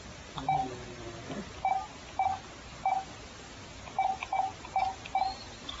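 Short beeps from a smartphone's keypad as a phone number is tapped in, about eight of them at uneven intervals, all at much the same pitch.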